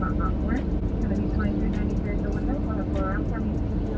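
Car engine idling, heard from inside the cabin as a steady low hum, with the drive-through attendant's voice coming faintly through the order speaker.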